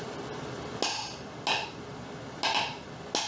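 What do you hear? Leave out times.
Hammer blows on metal, driving a mower deck spindle assembly together: about eight sharp, irregularly spaced strikes, each with a brief metallic ring.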